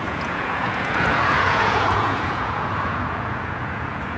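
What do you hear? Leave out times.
Road traffic on a city street.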